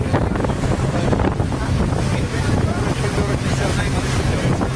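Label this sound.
ferry engine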